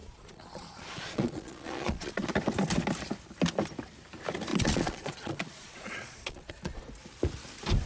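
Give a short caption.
Keys jangling among rustling and short knocks and clicks from handling, as a person climbs into a car with a box.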